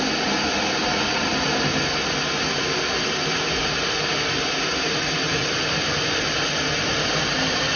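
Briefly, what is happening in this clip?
Makita M585 190 mm circular saw, mounted in a homemade table-saw frame, running free at a steady speed without cutting.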